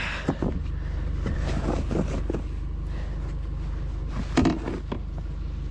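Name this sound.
truck engine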